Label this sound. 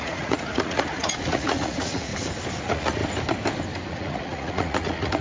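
steam train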